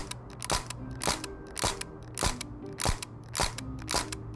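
Crosman DPMS SBR CO2 BB rifle firing a steady series of sharp shots, one at a time, a little under two a second.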